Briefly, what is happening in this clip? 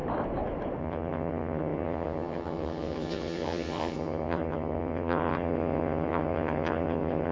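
Heavy rain pouring steadily, with many drops striking the camera as sharp ticks.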